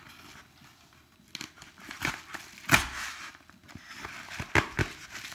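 Kraft-paper padded mailer crackling and rustling as it is handled and slit open with a knife, in scattered short bursts, with a heavier knock near the end.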